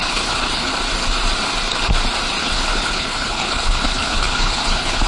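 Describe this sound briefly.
Motorcycle engine running steadily under way on an uphill climb, with road and wind noise.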